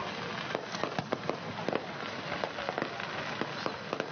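Aerial fireworks shells bursting overhead: a rapid, irregular run of sharp bangs and cracks, several each second, the loudest right at the start, over a continuous background haze.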